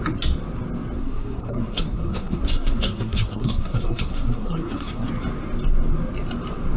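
Scattered small clicks and ticks of an Ethernet cable's plastic connector being handled and plugged into a port on the robot arm's metal base, over a low hum of room noise.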